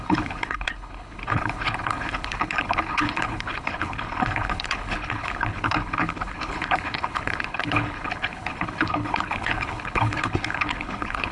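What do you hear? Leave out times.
Raindrops hitting wet glass close to the microphone: a steady, irregular tapping of sharp ticks.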